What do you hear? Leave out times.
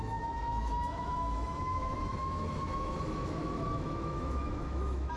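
Twister fairground ride's drive whining as the ride spins up, the whine rising slowly and steadily in pitch over a low rumble.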